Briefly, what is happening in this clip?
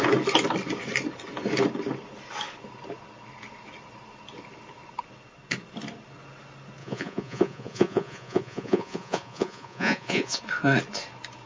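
Small plastic toy-robot parts and wires being handled on a workbench: scattered clicks and light knocks.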